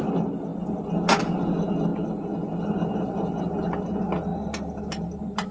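GRS Model 2A dwarf semaphore signal mechanism running with a steady electric-motor hum as it operates the blade, with a sharp click about a second in and a series of clicks near the end.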